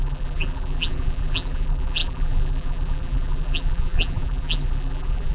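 Quail chick peeping: short rising peeps, four in quick succession, then a pause and three more.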